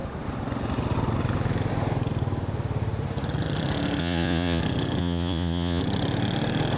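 Motorcycle engine running while riding, a steady low hum that grows gradually louder.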